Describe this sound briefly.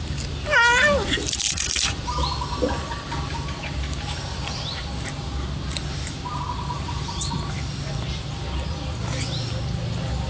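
A cat meowing in short, wavering calls.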